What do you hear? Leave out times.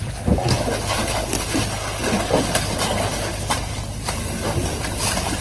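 Elephants moving about in a wallow of wet mud: irregular sloshing and squelching of mud and water, with a few sharper knocks.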